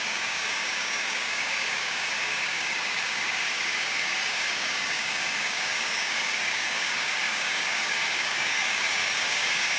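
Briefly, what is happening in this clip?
Jet engines of a Boeing 787 airliner at taxi power.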